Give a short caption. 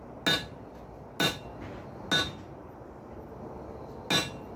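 Hand hammer striking hot steel laid over a hot cut in the anvil, cutting the bar off; each blow rings out sharply.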